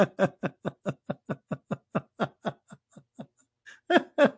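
A man laughing in a long run of short, rapid "ha" pulses that fade away, then break out again more loudly near the end.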